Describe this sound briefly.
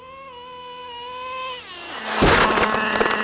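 Nitro engine (TRX 3.3) of a Traxxas Slayer Pro 4x4 RC truck rising in pitch as the truck speeds toward the microphone.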